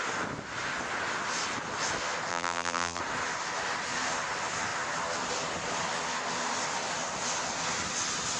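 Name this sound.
airplane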